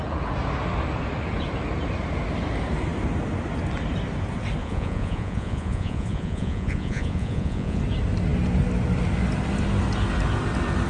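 Outdoor street ambience: a steady low rumble of road traffic, with a few short faint calls over it.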